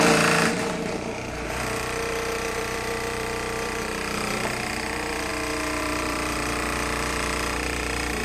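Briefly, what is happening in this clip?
Small brushed DC motor running steadily, spinning a magnet disc over a copper coil: a continuous mechanical whine with several steady tones.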